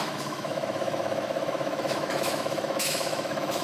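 Vertical milling machine running with its end mill spinning at low speed. A rapidly pulsing buzz starts about half a second in and stops just before the end as the table is moved on the cross feed. There is a click near the start and a short hiss about three seconds in.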